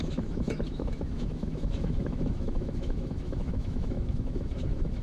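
Shetland pony cart rolling along a tarmac road: a steady rumble from the wheels, with scattered clicks of hooves and harness, and wind on the microphone.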